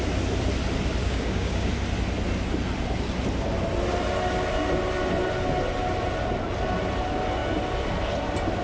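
Narrow-gauge wooden passenger coaches rolling past close by, a steady rumble of wheels and running gear on the track. A steady ringing tone joins about four seconds in.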